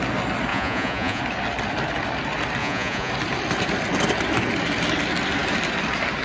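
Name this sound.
model train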